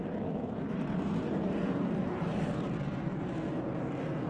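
Eurofighter Typhoon's twin jet engines heard from the ground as it displays overhead: a loud, steady jet rumble with sweeping whooshes, loudest about two seconds in.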